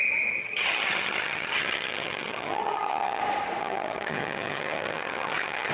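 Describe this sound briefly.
Ice hockey arena sounds: a babble of players' and spectators' voices with several thuds of pucks and sticks hitting the boards.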